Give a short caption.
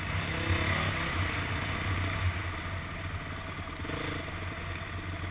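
Dirt bike engine running and revving up and down with the throttle while riding a dirt trail, heard from on the bike with wind noise on the microphone.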